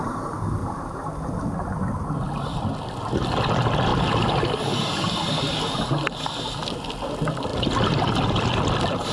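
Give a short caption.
Scuba diver breathing through a regulator underwater: hissing inhalations alternating with low bursts of exhaled bubbles.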